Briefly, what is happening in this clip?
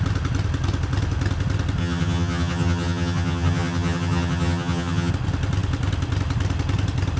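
Harley-Davidson Forty-Eight's air-cooled V-twin, fitted with an aftermarket exhaust, idling steadily at a standstill.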